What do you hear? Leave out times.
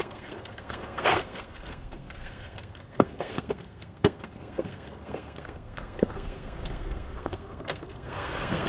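Cardboard shipping box and foam packing being handled as a roof panel is worked out of the box.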